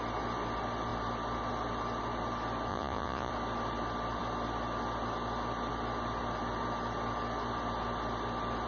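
Steady background hum and hiss with a faint constant high tone, unchanging throughout, with no barking.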